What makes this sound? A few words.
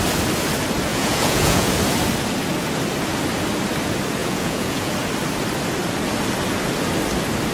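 noise track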